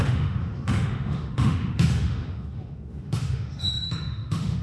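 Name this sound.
basketball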